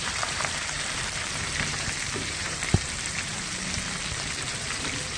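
Flour-coated chicken pieces deep-frying in hot oil, sizzling steadily, with one light knock about three seconds in.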